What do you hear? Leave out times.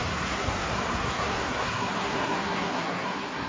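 Steady rushing wind, with occasional low buffeting on the microphone.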